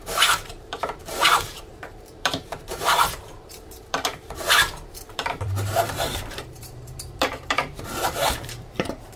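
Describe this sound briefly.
Small wooden hand plane taking shavings from a beech board, each stroke a short rasping swish.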